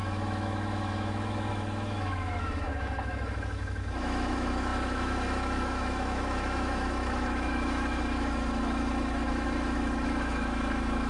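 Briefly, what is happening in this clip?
Can-Am Outlander 570 ATV's V-twin engine running as the quad rides along a dirt trail.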